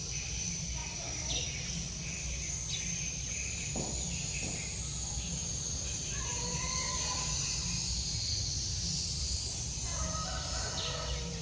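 Outdoor ambience: a steady high-pitched insect drone over a low hum, with a pitched call heard about halfway through and a longer one near the end, in the manner of a distant rooster or other bird.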